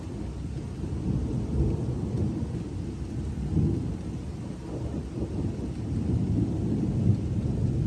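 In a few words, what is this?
thunder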